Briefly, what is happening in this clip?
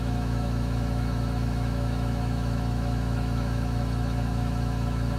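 Husky 4.6-gallon Silent Flow (4610A) 1 HP air compressor running steadily, a constant motor-and-pump hum that reads about 83 dB on a sound meter.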